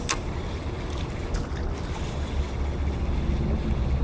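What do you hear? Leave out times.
Steady low rumble of wind and river water around a kayak.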